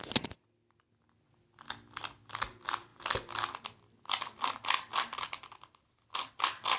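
Rubik's brand plastic 2x2 cube being turned quickly by hand: rapid clacking of the layers in three runs of a second or two, starting about two seconds in.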